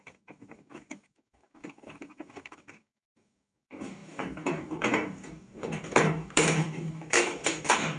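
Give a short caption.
Vestel washing machine's top cover and plastic control panel being unscrewed and taken off by hand: scattered clicks and knocks of screwdriver and panels.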